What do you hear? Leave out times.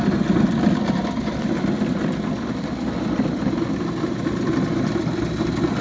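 Fleetwood 500MT2 drill press's 115 V motor running steadily, spinning an empty chuck with no load.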